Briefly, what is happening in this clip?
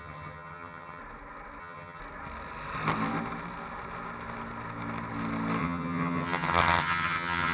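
Onboard sound of a vehicle engine driving slowly over a rutted, muddy dirt track.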